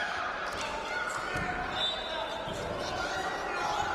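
Indistinct shouting voices echoing in a large hall, with a couple of dull thumps as two wrestlers grapple and go down onto the mat.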